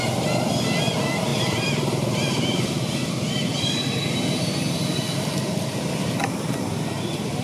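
Steady low outdoor background rumble with short, high chirps repeating over it.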